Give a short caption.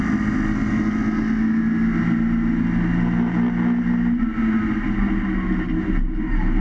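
Historic Mini Cooper race car heard from inside its stripped cabin: its Swiftune-built BMC A-series four-cylinder engine revving hard at racing speed. The engine note climbs and drops again and again through gear changes and corners.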